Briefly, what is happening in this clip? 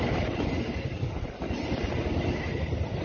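A KAI diesel locomotive and its passenger coaches pass at close range.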